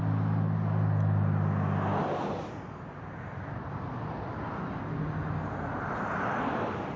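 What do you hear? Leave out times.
Road traffic passing close by: about five vehicles go past one after another, each a swell of tyre and engine noise that rises and fades.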